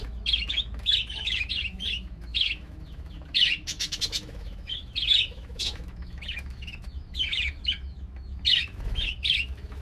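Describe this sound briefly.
A flock of budgerigars chirping, many short calls overlapping in quick succession, with wing flutters as birds fly between perches and feeding bowls.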